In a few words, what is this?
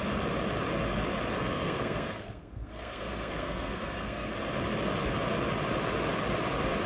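gas torch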